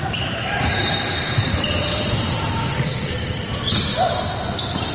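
Pickup basketball game in a gym: the ball bouncing and sneakers on the court giving many short, high squeaks, over a steady din of play.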